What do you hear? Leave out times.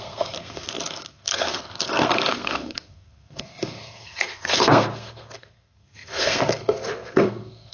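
Cardboard box, plastic wrap and paper packaging handled and pulled open: irregular crinkling, rustling and tearing.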